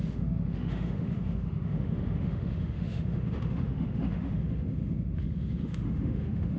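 ATV engine running under way, a steady low rumble.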